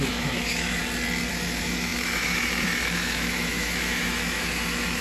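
Electric animal clippers switching on and buzzing steadily as they shave the belly fur of an anaesthetised French bulldog, clipping her abdomen before a caesarean section.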